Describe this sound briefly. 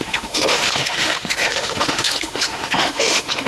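Close-up slurping and chewing of instant noodles picked up on a clip-on microphone.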